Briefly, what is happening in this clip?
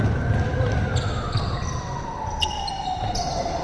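A siren wails slowly.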